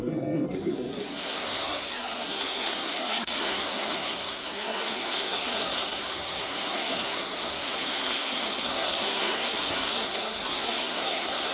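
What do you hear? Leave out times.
Whitewater rapid rushing steadily over rocks.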